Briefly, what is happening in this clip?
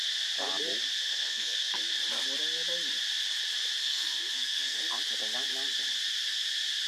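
Steady, high-pitched insect chorus, an unbroken drone throughout.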